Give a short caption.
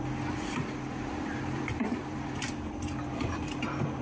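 Scattered sharp clicks and knocks of hard plastic as the steamer's plastic base housing and its wire connectors are handled and fitted.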